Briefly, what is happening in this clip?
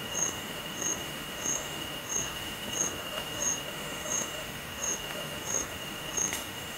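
Night insects.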